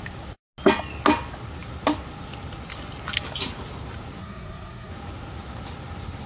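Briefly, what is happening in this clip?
Sharp clicks and knocks of food preparation.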